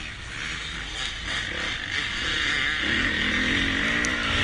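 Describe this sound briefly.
Honda CRF450 motocross bike's single-cylinder four-stroke engine, heard from on the bike as it rides a dirt track, the revs rising and falling over and over as the rider accelerates and backs off.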